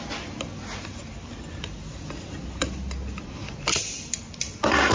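Metal locking pliers gripping and twisting a screw out of a mold frame: scattered small clicks and ticks, a sharp click near the end, then a short harsh grating sound lasting under a second.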